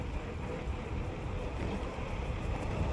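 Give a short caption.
Wind buffeting the camera microphone, with tyre noise, as a mountain bike rolls quickly downhill on a paved road.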